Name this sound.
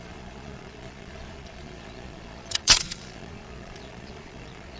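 BB gun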